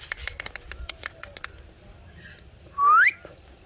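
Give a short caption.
Indian ringneck parakeet whistling: a short rising whistle.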